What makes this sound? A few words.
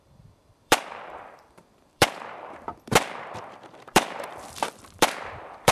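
pistol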